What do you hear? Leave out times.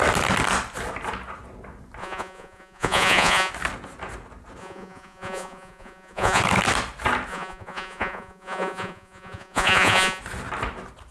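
A deck of Wild Unknown Animal Spirit oracle cards being shuffled by hand.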